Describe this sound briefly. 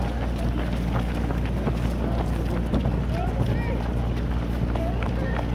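Many overlapping voices calling out and chattering among passing race runners, with their running footsteps.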